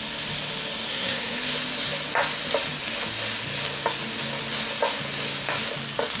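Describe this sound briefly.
Diced onion frying in oil in a nonstick frying pan, sizzling steadily while a wooden spatula stirs and taps against the pan.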